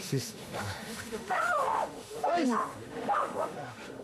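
Pomeranian whimpering in several short, high whines that rise and fall in pitch, starting about one and a half seconds in. The whimpering comes from seeing a man she knows.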